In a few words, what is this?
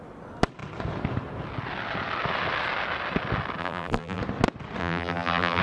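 fireworks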